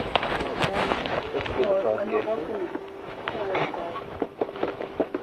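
Shop-floor ambience while walking: footsteps and small knocks, a loud burst of handling noise on the phone's microphone at the start, and indistinct voices in the background.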